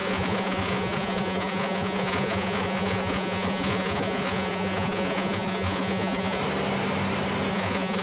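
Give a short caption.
Steady rush of air with a constant low hum inside an automotive paint spray booth: the booth's ventilation fans running.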